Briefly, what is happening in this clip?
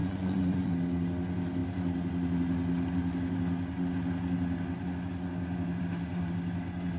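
Tractor diesel engines working a trailed forage harvester chopping grass and blowing it into a silage trailer alongside: a steady, loud drone.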